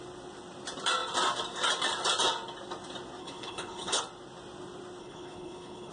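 A run of quick clicks and light knocks lasting about a second and a half, then one more knock a little past the middle, over a steady low hum.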